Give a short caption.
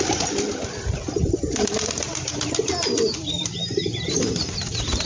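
Domestic pigeons cooing.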